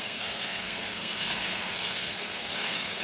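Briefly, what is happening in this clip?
Flip-top cap closing machine running: a steady hiss with a low hum underneath and faint, rapid clicking.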